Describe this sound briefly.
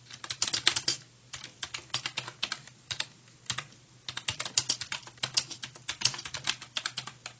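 Typing on a computer keyboard in quick bursts of key clicks.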